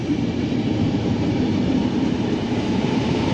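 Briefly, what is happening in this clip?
Regional passenger train pulling out and gathering speed, its coaches rolling past, growing steadily louder.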